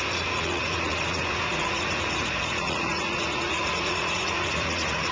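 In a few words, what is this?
motorcycle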